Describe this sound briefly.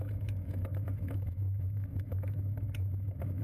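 Loud, constant low rumble of a seat-post-mounted action camera being shaken by a moving bicycle: road vibration through the mount and wind on the housing, with scattered small ticks from bumps and joints in the path.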